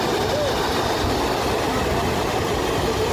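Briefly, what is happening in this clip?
Steady rush of floodwater pouring through a dam spillway.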